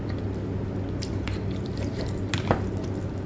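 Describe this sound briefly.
A person chewing and slurping boiled instant noodles in broth, quiet overall.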